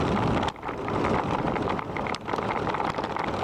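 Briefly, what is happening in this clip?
Wind rushing over the microphone of a camera on a moving bicycle, a steady loud noise that drops out briefly a few times.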